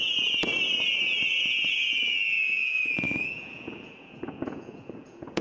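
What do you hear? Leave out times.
A 110-shot consumer fireworks cake (Prestige Combi) firing.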